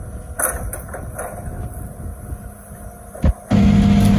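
Cat 308E2 CR mini excavator running, its engine and hydraulics working the boom and dipper: low and even at first, a sharp knock about three and a half seconds in, then a loud steady drone with a low hum.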